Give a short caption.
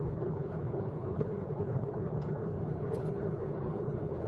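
Steady cabin noise of a Boeing 777-300ER airliner in cruise: a constant, loud rush of airflow and engine noise. A few faint clicks sound through it.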